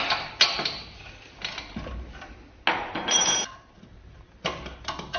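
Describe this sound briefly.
Spark plug being screwed into a Peugeot 103 moped's cylinder head with a plug wrench: irregular metallic clicks and scrapes from the tool and plug.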